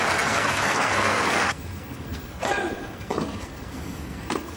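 Crowd applause that cuts off abruptly about one and a half seconds in. Then come three sharp hits of tennis rackets striking the ball, about a second apart, over a quiet crowd.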